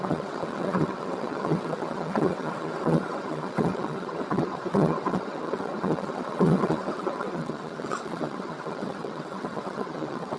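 Road and wind noise of a car driving at highway speed, heard from inside the car, with irregular low thumps every second or so.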